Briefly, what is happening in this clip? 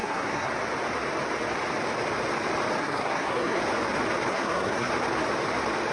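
Kadıoğlu 180ED walnut hulling machine running, its drum of walnuts churning against the bristle lining under water spray: a steady rushing noise.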